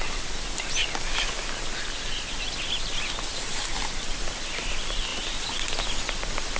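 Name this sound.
footsteps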